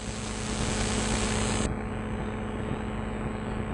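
Steady hiss and electrical mains hum from an open microphone line, with no one speaking; the hiss loses its upper, brighter part about two seconds in.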